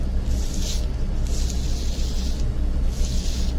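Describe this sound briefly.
Razor drawn across beard stubble close to a binaural microphone.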